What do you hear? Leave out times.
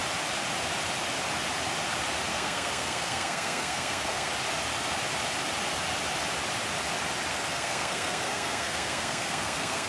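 Waterfall cascading over rock ledges: a steady, loud rush of falling water.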